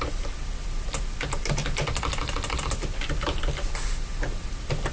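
Typing on a computer keyboard: a quick, irregular run of key clicks as a line of code is entered.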